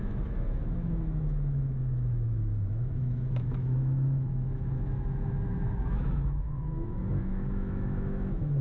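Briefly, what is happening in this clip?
Skoda Octavia RS245's 2.0 TSI turbocharged four-cylinder heard from inside the cabin at track speed, over steady road and tyre noise.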